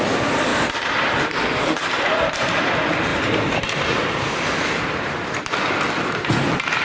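Ice hockey game noise in an indoor rink: many quick clicks and knocks from sticks and puck over a steady hiss of skates on the ice, with voices in the background.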